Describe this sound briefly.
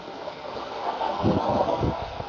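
Dogs splashing through a shallow, fast-flowing river over the rush of the current.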